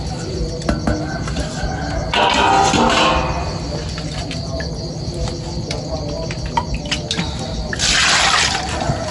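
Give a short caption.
Water splashing and dripping in irregular short bursts, with small clicks and knocks between them.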